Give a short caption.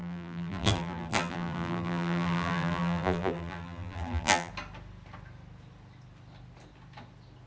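Restored motorbike engine running, its level rising and falling, with sharp clicks and knocks now and then.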